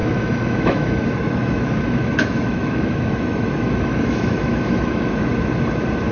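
Cincinnati Bickford radial arm drill running: a steady mechanical hum with an even high whine. Two sharp clicks, about a second in and again, louder, a little past two seconds.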